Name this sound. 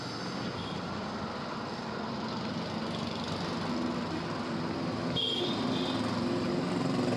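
traffic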